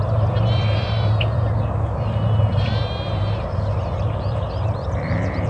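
Lamb bleating twice, short quavering calls about half a second in and again around two and a half seconds in, over a steady low background noise.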